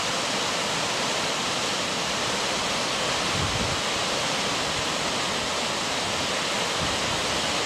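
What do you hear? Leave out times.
Fast-flowing floodwater rushing, a loud steady noise of churning water.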